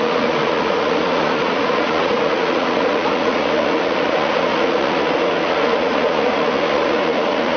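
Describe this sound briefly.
Class 91 electric locomotive 91101 humming steadily at close range, a continuous machinery drone made of several steady tones over a rushing haze.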